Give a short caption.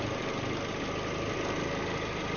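Car's gasoline engine idling steadily with its fuel pump cut off, running on the fuel left in the line.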